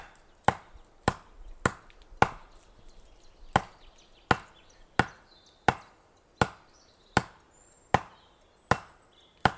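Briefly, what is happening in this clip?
Wood being chopped with a bladed tool.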